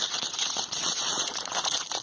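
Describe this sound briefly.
Thin plastic shopping bag and food packets rustling and crinkling as hands rummage through them, a dense run of short crackles.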